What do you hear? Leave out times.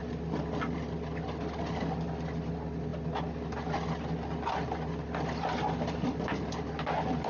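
Inflated latex balloons being handled and tied together by their necks, giving scattered rubbery squeaks, rubs and light knocks over a steady background hum.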